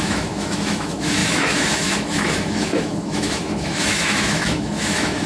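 Foam-soaked kitchen sponges squeezed by hand over a basin of dish-soap suds: wet squishing and hissing of lather, in a few separate squeezes.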